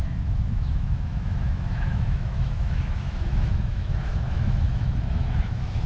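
Steady low wind rumble buffeting the microphone of a car-roof-mounted camera, mixed with the car's road noise as it drives along.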